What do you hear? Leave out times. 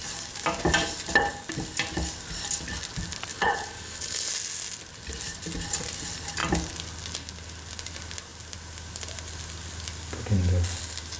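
Sliced onions frying in oil in a stainless steel pan, sizzling while a spatula stirs and scrapes with frequent sharp clicks against the metal.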